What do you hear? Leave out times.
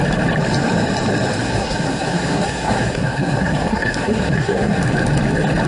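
Underwater ambience heard through a camera's waterproof housing: a steady, muffled rush of water noise.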